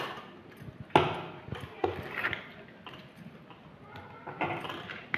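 Light, irregular clicking and clinking of hand beadwork: beads threaded onto a needle and glass bangles on the wrists knocking together, with one sharper knock about a second in.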